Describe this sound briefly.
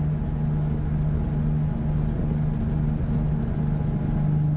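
2004 Nissan 350Z's VQ35DE V6 with aftermarket Motordyne ART pipes, resonated Y-pipe and Z1 muffler, heard from inside the cabin at a steady cruise: a loud, even exhaust drone. Its pitch sags a little.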